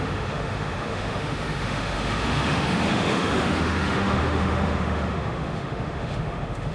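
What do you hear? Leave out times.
Motor vehicle noise.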